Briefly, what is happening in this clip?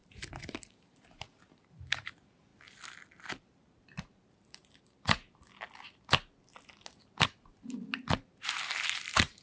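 Fluffy slime being stretched, pressed and squished by hand in a glass dish, giving sticky clicks and crackles.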